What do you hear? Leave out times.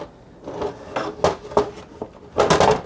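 Plastic side cover of a NordicTrack S22i exercise bike being handled and worked around the crank: a run of irregular clicks and knocks.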